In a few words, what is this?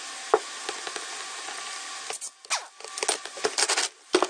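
impact wrench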